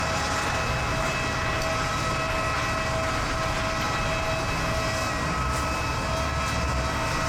Madeira, airport - observation deck
small jet plane idling on the runaway, making so much noise with its jet engines it basically drowns all other surrounding sounds. passengers on the observation deck are not able to hear the announcements. a TAP flight will land any minute and there is a lot of commotion on the airfield getting ready for handling the incoming flight. The plane lands at some point but still the small jet plane is louder. You can hear the difference after it takes off around 5th minute of the recording.